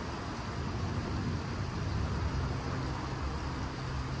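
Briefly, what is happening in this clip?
Steady heavy rain pouring down on trees and ground during a thunderstorm.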